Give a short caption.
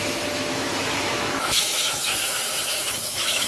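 Hilti VC 40-MX wet/dry vacuum running and sucking up dust and debris through its hose, a steady rushing hiss that shifts in pitch as the nozzle moves over floor and bench.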